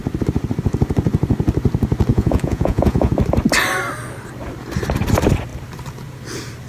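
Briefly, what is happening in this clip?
Tight-fitting cardboard lid of a MacBook Pro box being pulled off its base.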